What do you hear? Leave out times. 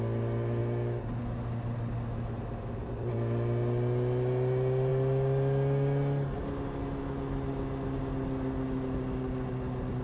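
Honda CBR motorcycle engine under way, rising in pitch and getting louder in four stretches as it is opened up, each ending in a sudden drop as the throttle eases off, with steady running in between.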